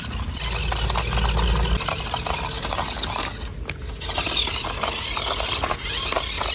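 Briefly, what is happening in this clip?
1:16-scale toy RC monster truck driving over sandy dirt.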